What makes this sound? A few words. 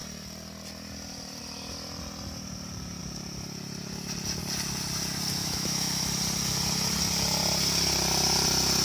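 motorcycle engine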